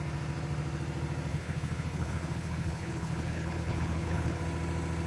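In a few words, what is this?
car engine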